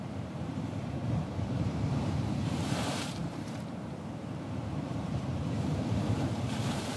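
Open-sea sound of wind and waves: a steady low wind rumble with waves washing past, a rushing hiss swelling up about every four seconds.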